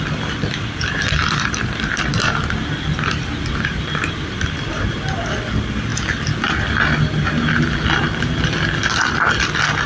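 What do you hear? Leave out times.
Cats chewing and crunching pieces of chips.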